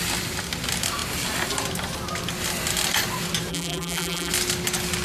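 A two-wheeled aluminium walker and slow steps on carpet: scattered soft taps and clicks as the walker is moved along, with one sharper click about two and a half seconds in, over a steady low room hum.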